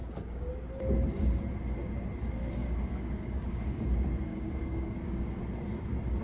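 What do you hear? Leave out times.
Interior running noise of the Tobu SPACIA X (N100 series) electric limited express in motion.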